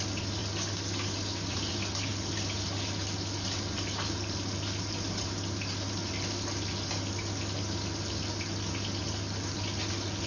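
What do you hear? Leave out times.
Pork loin chops sizzling as they pan-fry in oil, a steady frying hiss with a few small pops scattered through it.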